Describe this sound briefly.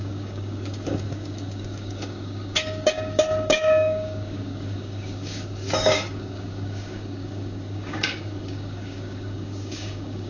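Metal utensils clinking and clattering against a stainless steel stockpot.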